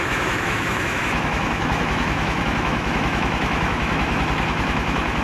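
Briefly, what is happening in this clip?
Diesel-powered mobile rice mill running steadily: the engine and the huller and polisher make a dense, even mechanical din with a steady low hum while grain pours through.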